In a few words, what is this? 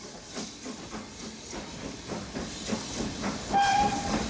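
steam locomotive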